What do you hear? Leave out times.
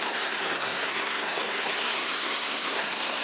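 Small waterfall spilling off a rock overhang and splashing onto the rocks and wet ground below: a steady hiss of falling water.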